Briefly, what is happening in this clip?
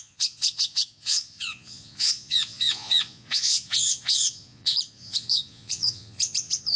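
Long-tailed shrike singing a fast, varied run of sharp, high chirps and trills.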